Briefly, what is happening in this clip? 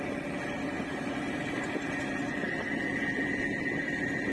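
Boat engine running steadily on a river crossing, with water rushing past the hull.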